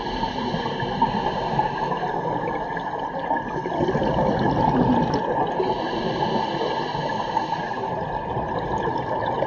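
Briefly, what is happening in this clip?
Scuba breathing heard underwater.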